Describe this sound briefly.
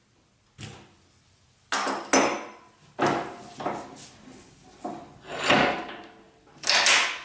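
A string of about nine knocks, clunks and short scrapes of metal being handled at a bench vise, as a small bar clamp and the vise jaws are worked to free a knife being glued into its handle.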